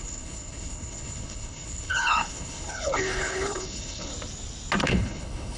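Creaking door hinges: a short wavering squeal, then a longer one that falls in pitch and holds, followed about four and a half seconds in by a single sharp thud.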